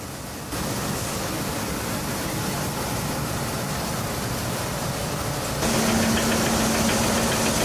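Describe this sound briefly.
Rice mill machinery running: a steady mechanical drone of belt-driven pulleys and motors, with a steady low hum.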